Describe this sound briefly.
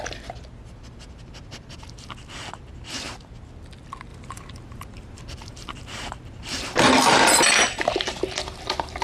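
A large dog eating off plates on a dining table: wet chewing and lapping, with dishes and cutlery clinking and scraping.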